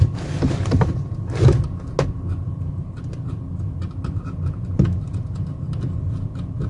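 Small metal clicks and taps of the accelerator cable end and its lock clip being fitted onto the truck's pedal linkage lever: two sharp clicks about one and a half seconds in and a softer one about four and a half seconds in, with faint ticking between, over a steady low hum.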